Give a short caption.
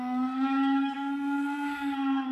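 Solo clarinet holding one long low note.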